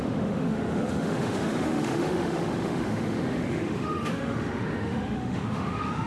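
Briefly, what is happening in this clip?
Steady loud rumble of a steel roller coaster running on its track.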